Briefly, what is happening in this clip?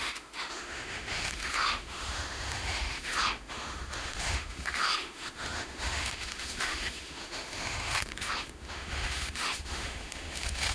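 A knife blade shaving thin curls off a dry wooden stick to make a feather stick.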